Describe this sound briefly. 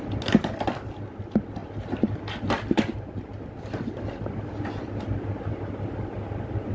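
Handling a wire stripper and its clear plastic blister pack.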